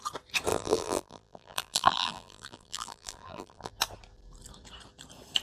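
Close-miked chewing and wet mouth sounds of a person eating mackerel noodle soup and fish cakes, mukbang-style, with a couple of louder noisy mouth sounds about a half and one and a half seconds in.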